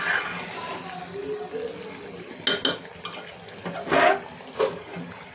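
Metal spoon scraping and clinking against a metal pot as mango and green-chilli pickle is stirred over low heat: a handful of sharp clinks, loudest about four seconds in, over the faint sizzle of the cooking pickle.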